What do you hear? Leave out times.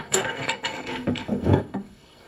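Ratchet wrench clicking in two runs of rapid clicks.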